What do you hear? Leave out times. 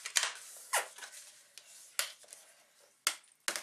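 Stiff white cardstock being folded and handled on a Fiskars plastic paper trimmer: an irregular run of sharp crackles and taps with paper rustling between them.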